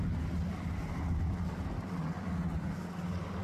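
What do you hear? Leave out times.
H-60 Black Hawk-type military helicopter flying low and close overhead: a loud, steady, deep drone of its rotors and turbine engines.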